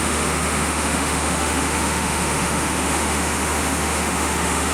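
Large generator set (genset) running at a steady speed: a loud, even engine drone with a constant low hum.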